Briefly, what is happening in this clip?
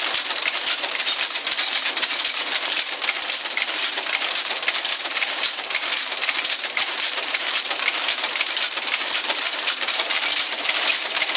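Monotype composition caster, driven by computer-controlled air valves, running and casting type: a steady, dense metallic clatter of rapid clicks from its mechanism.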